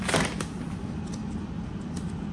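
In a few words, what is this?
plastic bag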